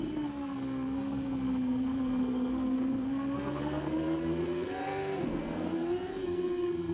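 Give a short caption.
Superbike engine heard from on board at track speed, revving up and down with the throttle through corners. The pitch jumps abruptly several times at gear changes.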